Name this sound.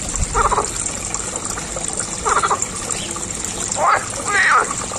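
frog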